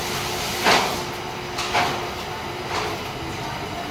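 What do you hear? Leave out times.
Factory floor noise: a steady mechanical hum with several sharp clicks and knocks scattered through it.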